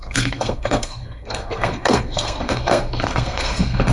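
Plastic shrink wrap crinkling and tearing off a sealed trading-card hobby box, with a run of sharp cardboard clicks and taps as the box is opened and its small boxed packs are handled. The loudest click comes right at the start.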